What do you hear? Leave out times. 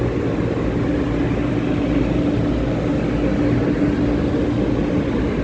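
Steady hum with a low rumble from a CTrain light-rail train standing at the station platform.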